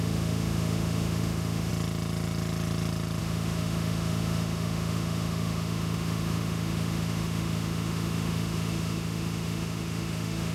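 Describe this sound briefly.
Small petrol engine of a portable water pump running steadily at a constant speed, with a rattly engine note, as it draws pond water up through its suction hose.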